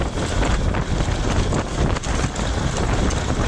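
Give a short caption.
Loud, steady wind rumble on the microphone of a moving vehicle, most likely a motorcycle, riding along a dirt road.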